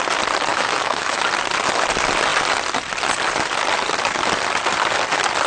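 Wind-driven rain pelting a Hilleberg tent's flysheet, heard from inside the tent: a steady dense patter with many small ticks.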